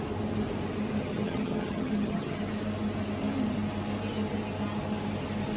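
Steady electrical hum from supermarket refrigerated drinks chillers, a low, even drone with a few fixed pitches that does not change.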